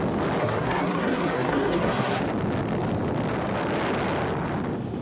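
Steady wind rushing over the microphone of a camera riding on a moving bike, easing a little near the end.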